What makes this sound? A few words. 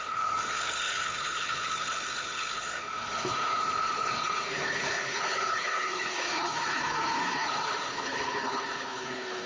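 bench grinder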